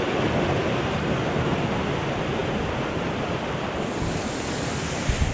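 Rushing water of a small waterfall cascading over rocks, a steady loud rush close to the microphone.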